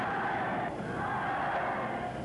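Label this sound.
crowd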